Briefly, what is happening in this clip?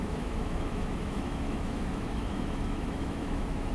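JR Central 313 series 2600 electric multiple unit running between stations: a steady rumble of wheels on rail with faint steady humming tones.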